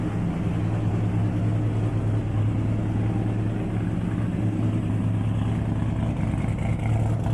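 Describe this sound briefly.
Twin-turbo LSX V8 drag-car engine idling steadily, a loud, even low hum.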